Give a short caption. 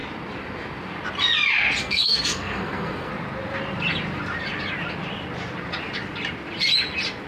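Pet cockatiels calling on and off: scattered chirps and short calls, with three loud, shrill calls spread through.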